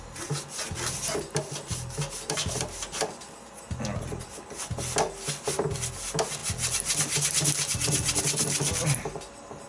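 Metal hard-drive casing scraped and rubbed back and forth across a thin board, a rasping sound in quick repeated strokes that speed up and grow louder past the middle, stopping about a second before the end. A low hum comes and goes underneath.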